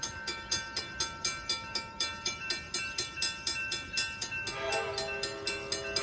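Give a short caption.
Railroad crossing signal bell dinging in a steady, even rhythm.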